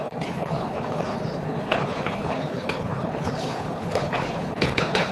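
Metal ladle knocking against a frying pan as a thick curry sauce is stirred: scattered sharp clinks, then three in quick succession near the end, over a steady rushing background noise.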